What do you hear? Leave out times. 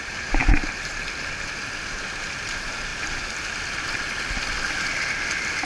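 Small storm-runoff stream of rainwater and snowmelt rushing and splashing over leaf litter and fallen branches, a steady babble.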